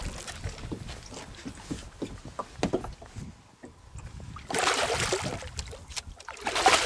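Hooked largemouth bass thrashing and splashing at the surface beside the boat, in two loud bursts: about four and a half seconds in and again near the end.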